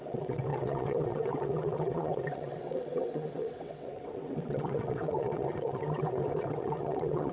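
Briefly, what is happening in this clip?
Scuba diver breathing underwater through a regulator.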